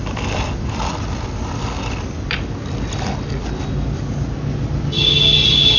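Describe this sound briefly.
Low rumbling noise.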